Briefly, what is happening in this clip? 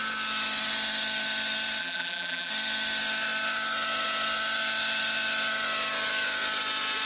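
Radio-controlled model helicopter with a smoking internal-combustion engine, running at flying speed as it hovers and manoeuvres: a steady high-pitched whine of engine and rotors, its pitch gently rising and falling.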